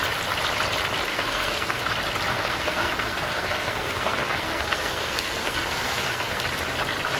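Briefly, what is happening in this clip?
Canola oil deep-frying a basket of freshly dropped raw russet potato fries: a steady, dense sizzling and crackling as the water in the wet fries flashes off to steam.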